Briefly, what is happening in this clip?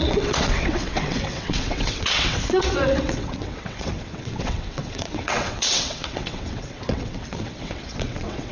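Children moving about on a wooden stage, with scattered thumps and knocks from their feet and hands and a faint murmur of voices.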